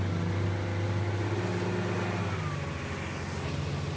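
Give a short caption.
Motorboat engine opening up to pull a water skier up out of the water.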